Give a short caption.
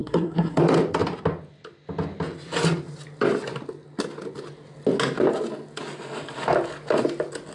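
Small screwdriver prying and scraping at a washing machine's plastic detergent-drawer housing, working its snap-fit clips loose: irregular scraping with many sharp plastic clicks and snaps.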